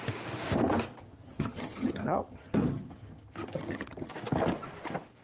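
Cardboard shipping carton sliding up off the inner box, cardboard rubbing on cardboard, with the rubbing stopping about a second in. A few cardboard knocks and bumps follow as the carton is handled.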